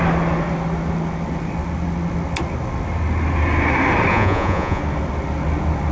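Road traffic heard through a dashcam in a stopped car: a steady low engine hum, with passing lorries and cars swelling and fading twice. A single sharp click comes a little before the middle.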